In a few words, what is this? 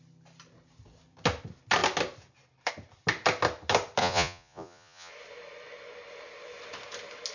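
plastic bag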